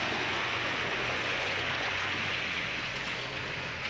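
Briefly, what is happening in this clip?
Off-road 4x4 engine running steadily while driving through a river.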